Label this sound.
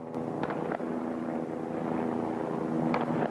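vehicle engine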